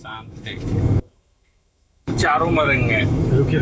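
Road and engine noise inside a BMW's cabin while driving, under passengers talking. The sound cuts out for about a second, then comes back louder.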